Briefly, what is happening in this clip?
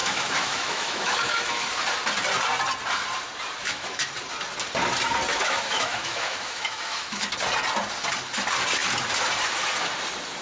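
Metal hardware and tools clinking and knocking again and again as table-saw parts are handled and fitted, over a steady hiss.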